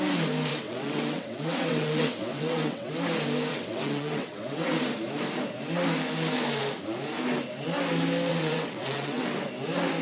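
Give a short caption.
Husqvarna 542RBS 42cc two-stroke backpack brush cutter running at high throttle, its 2.4 mm nylon line cutting thick tall grass, the engine pitch dipping and rising over and over.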